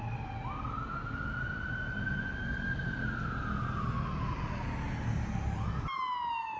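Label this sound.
siren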